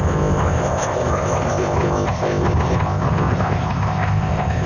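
HAL Light Combat Helicopter with twin Shakti turboshaft engines flying past: steady rotor and engine noise, with a high turbine whine that falls slowly in pitch.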